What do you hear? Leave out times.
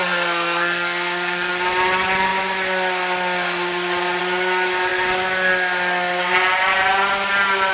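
Random orbital sander running on the plywood boat hull, a steady motor whine whose pitch wavers and dips slightly as the pad is pressed and moved.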